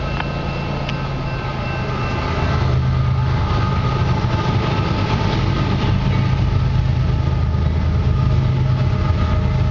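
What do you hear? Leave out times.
Eastbound Canadian Pacific freight train approaching behind GE diesel locomotives.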